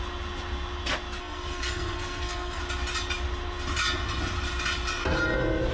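Shot-blast cabinet's wheel rotisserie running with a steady low hum. A few light knocks and one loud metal clank, about four and a half seconds in, come from a steel wheel being handled.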